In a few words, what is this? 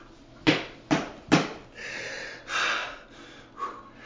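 countertop knocks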